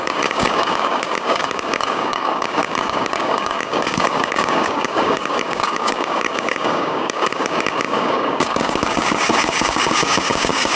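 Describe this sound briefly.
Fireworks firing at close range from the launch racks: a dense, unbroken rattle of tubes firing and crackling shells bursting overhead.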